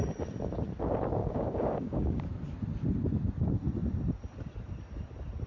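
Loud, uneven low rumble of wind buffeting and handling noise on a hand-held phone's microphone, cutting off suddenly near the end.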